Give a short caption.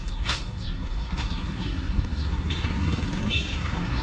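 Street traffic with a small vehicle engine running close by.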